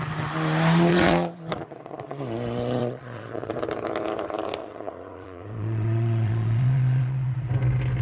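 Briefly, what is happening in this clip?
Tuned VW Polo R WRC 2.0-litre turbocharged four-cylinder with aftermarket downpipe and sport exhaust, accelerating hard and revving through the gears. Loud cracks and pops from the exhaust come on overrun fuel cut-off.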